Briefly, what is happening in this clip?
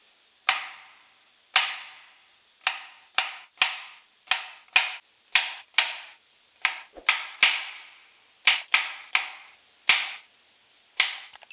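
Chef's knife chopping cucumber on a wooden cutting board.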